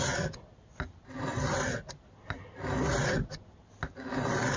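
Steel blade of a Spyderco Para Military 2 tanto (M4 steel) drawn across a wet sharpening stone in four separate single strokes, each a short scrape that starts with a sharp tick as the edge meets the stone. The strokes are on the curved tip section, with the blade held at a fixed angle.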